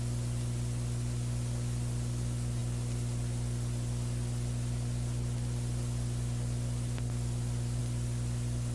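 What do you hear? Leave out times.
Steady electrical mains hum with a low buzz and constant hiss, unchanging throughout, with no other sound.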